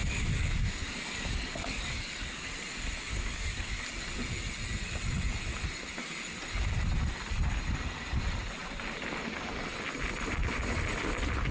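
Wind buffeting the microphone in irregular low gusts over a steady hiss, with a crackling rustle joining in for the last couple of seconds.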